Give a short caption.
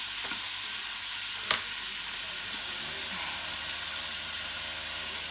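Green bell peppers frying in a covered pan, a steady sizzle.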